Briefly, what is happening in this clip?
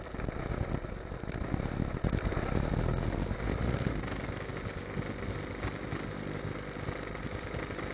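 Motorcycle engine running while riding, with wind and road noise on an onboard camera's microphone.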